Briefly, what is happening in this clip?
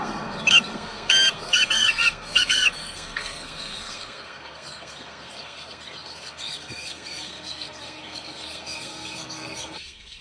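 Black francolin calling.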